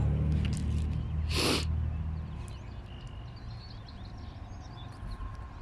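Low rumble of an approaching freight train's GE diesel locomotives, dying away about two and a half seconds in, with a brief hiss partway through. Small birds chirp throughout.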